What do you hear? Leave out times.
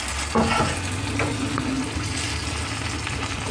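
Chicken broth poured into a hot nonstick pan of shredded spiced chicken, sizzling steadily while a silicone spatula stirs it, with a few light knocks of the spatula against the pan early on.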